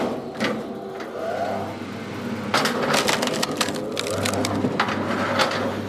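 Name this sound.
log splitter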